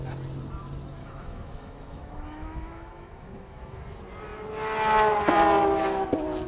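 Race car engines at speed: one fades away after passing, a distant one rises in pitch as it accelerates, then another race car approaches and passes loudly about five seconds in, its note dropping slightly as it goes, with two sharp cracks near the end.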